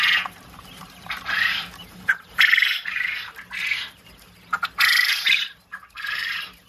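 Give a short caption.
Flock of caged Japanese quail calling: short, high-pitched calls repeating at irregular intervals, often in quick groups of two or three, over a faint steady low hum.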